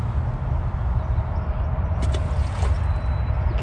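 Steady low outdoor rumble, like wind on the microphone, with a few faint clicks a little over two seconds in.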